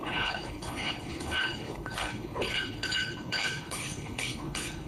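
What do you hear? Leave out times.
Metal spoon clinking and scraping against a ceramic rice bowl, many quick ringing clinks, as the bowl is scooped clean of rice and braised-beef sauce.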